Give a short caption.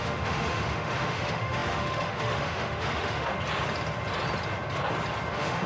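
Double-stack intermodal freight train passing close by at speed: a steady rumble and rattle of container cars rolling over the rails.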